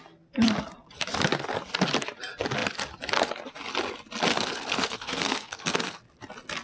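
A snack pouch crinkling and being shaken while freeze-dried fruit crisps tumble out and click and rattle onto a hard tabletop.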